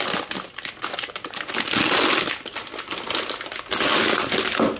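Plastic bag of dried penne pasta crinkling in irregular bursts as it is handled and turned over in the hands.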